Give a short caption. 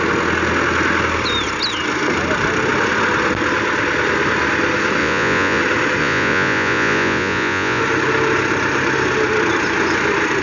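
Fiat 640 tractor's diesel engine running steadily as it drives slowly, pulling an empty tipping trolley.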